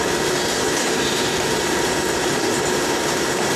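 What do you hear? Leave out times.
Steady background hiss with a faint hum, and a few faint light ticks.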